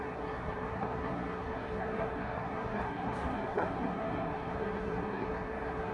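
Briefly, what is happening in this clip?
Fireworks going off at a distance over a steady rumbling background.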